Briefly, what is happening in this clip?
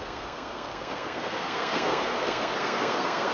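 Ocean surf: waves breaking and washing in as a steady rush.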